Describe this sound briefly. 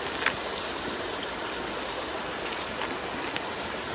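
Shallow stream babbling steadily, with a few faint clicks and taps of handling scattered through it.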